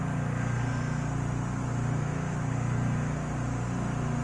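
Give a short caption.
Steady low hum of an SST 2200 Turbo vacuum furnace running under vacuum while it cools with the heater off, its vacuum pumps holding the chamber at about 75 millitorr.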